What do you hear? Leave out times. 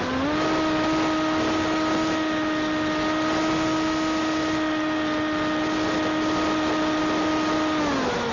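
Onboard sound of an AXN RC plane's electric motor and propeller whining in flight.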